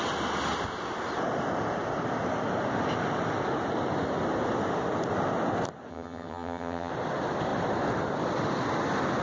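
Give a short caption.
Surf washing over a rocky shore, mixed with wind on the microphone, as a steady loud rush.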